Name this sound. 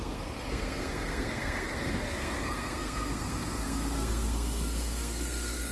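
diesel train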